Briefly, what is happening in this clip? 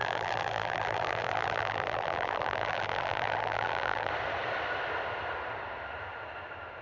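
Boeing 737-800's CFM56 turbofan engines on landing: a low hum grows slowly.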